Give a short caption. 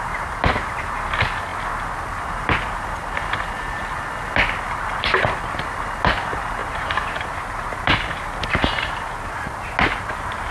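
Hammer blows on the brick base of a chimney being demolished.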